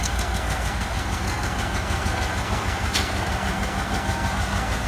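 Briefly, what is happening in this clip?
GMCU-15 1500 horsepower diesel-electric locomotive engine idling at close range, a steady low throb.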